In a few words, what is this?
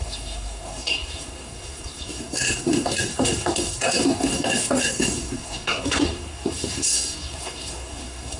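spatula stirring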